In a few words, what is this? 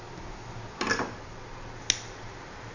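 cigar cutter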